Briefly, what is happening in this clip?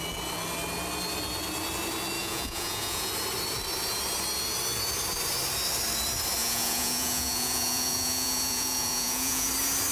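Gas-turbine engine of a turbine-powered racing hydroplane spooling up, a jet whine rising steadily in pitch.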